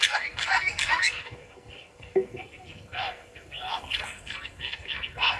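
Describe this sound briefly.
African wild dogs twittering: bouts of short, high-pitched chirps and squeaks with brief pauses between them, the excited social calls of pack members close together.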